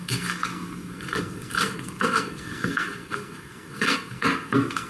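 Kitchen knife scraping and tapping on a plastic cutting board while a small fish is gutted, with a few sharper knocks of the blade against the board about four seconds in.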